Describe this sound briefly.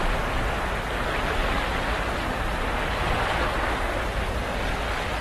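Steady wash of water and low rumble of a Sachsen-class (F124) frigate under way, its wake churning at the stern, with some wind on the microphone.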